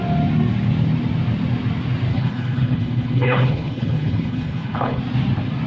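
Slow roadside traffic: cars and motorbikes drive past with a steady low engine rumble. About three seconds in there is one short vehicle horn toot.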